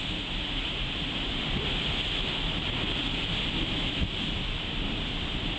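Steady wind blowing across the microphone with a low, churning rumble, over the rush of open sea.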